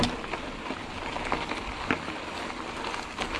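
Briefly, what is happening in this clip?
Mountain bike rolling over a rough trail: a steady rushing noise broken by frequent short knocks and rattles from the bike.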